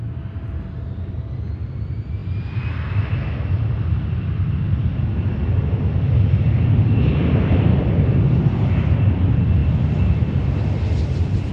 The sounds of the dog park next to Minneapolis/Paul International Airport. This is a great spot to watch planes when aircraft are landing on runway 12R. In this recording aircraft can be heard landing and taking off on Runway 12R and 12L and taking off on Runway 17. Some people and dogs can also be heard going by on the path.